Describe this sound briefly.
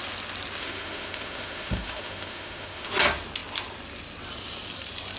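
Chicken thighs sizzling in a frying pan with freshly poured chicken broth, the sizzle fading steadily as the broth cools the pan.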